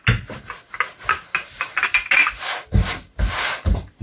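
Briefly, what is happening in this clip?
Hands pressing and patting stiff hardtack dough on a floured wooden board.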